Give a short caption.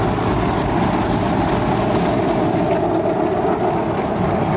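Automatic car wash working over the car, heard from inside the cabin: water spray and soapy cloth wash strips sweeping across the windshield, windows and roof make a loud, steady rushing noise.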